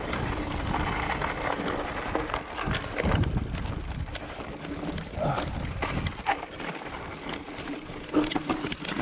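Mountain bike riding down a steep rocky singletrack: tyres crunching over loose stones and rock, with irregular knocks and rattles from the bike over the bumps.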